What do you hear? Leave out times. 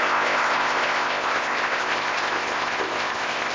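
Large audience applauding, dense steady clapping from many hands.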